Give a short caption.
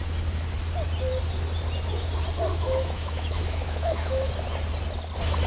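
Common cuckoo calling, its faint two-note cu-coo.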